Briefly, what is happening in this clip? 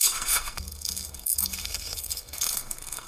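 Plastic packaging rustling and crinkling as a bubble mailer is opened and a small tool in a clear plastic sleeve is pulled out.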